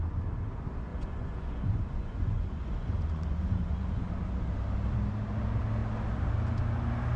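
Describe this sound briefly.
Road traffic passing close by: a steady low rumble of engines.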